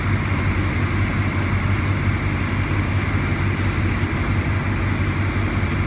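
Tour boat's engine running steadily under way, a deep even drone, with the rush of water churning in the wake.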